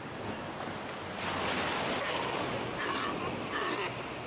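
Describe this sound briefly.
Surf washing up a shingle beach.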